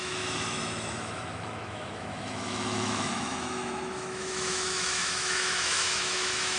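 A fire engine's engine droning steadily as the truck drives off, over the sound of road traffic.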